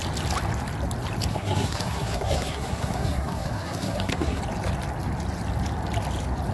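Sea water lapping and splashing at the shore, with small irregular ticks of splashing over a steady low rumble of wind on the microphone.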